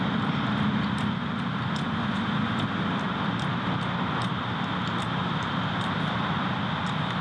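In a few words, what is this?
drone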